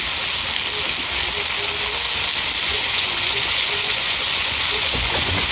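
Tomato and onion sauce sizzling steadily in a steel wok over a wood fire.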